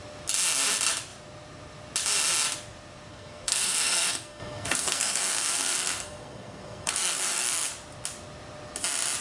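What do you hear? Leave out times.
Overhead stitch welding on a car's floor pan.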